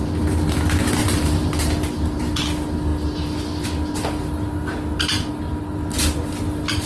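Scattered short clicks and taps from green-cheeked conures on a wooden branch perch, the loudest about five seconds in, over a steady low hum.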